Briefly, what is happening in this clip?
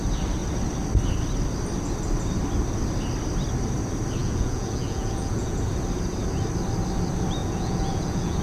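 Jet engine noise of an Airbus A380 on landing approach, its four Rolls-Royce Trent 900 turbofans heard as a low rumble that grows steadily louder as the aircraft comes closer.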